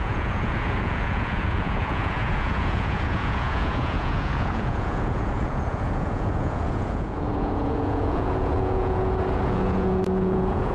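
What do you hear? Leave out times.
Loud, steady wind rush and road noise at expressway speed, heard from a camera mounted on the outside of a moving car, mixed with engine noise.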